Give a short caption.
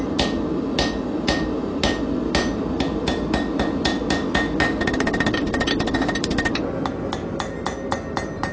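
Hand hammer striking a glowing Damascus steel billet on an anvil, each blow ringing briefly.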